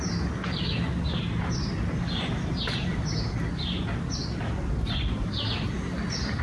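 A songbird singing: a steady run of short, falling chirps, about two a second, alternating between a higher and a lower note.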